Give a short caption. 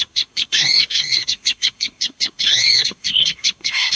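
Bird-lure recording of small songbirds in an agitated, alarm-like chorus: prenjak lumut calls mixed with mangrove whistler (kancilan bakau) and olive-backed sunbird (sogok ontong) calls.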